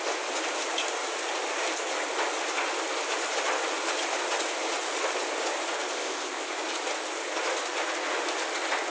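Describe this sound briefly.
Heavy storm rain pouring down in a steady hiss, mixed with hail that shows as scattered sharp ticks.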